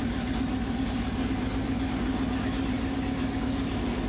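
M5 Stuart light tank's new Chevrolet engines idling steadily, a loud even hum with no revving.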